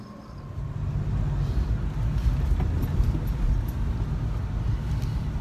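A car's steady low engine and road rumble, heard from inside the cabin, comes in about a second in. Before that there is quieter room tone with a faint whine.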